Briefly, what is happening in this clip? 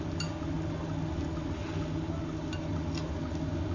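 Shishito peppers and chikuwa sizzling in a sauce-glazed frying pan.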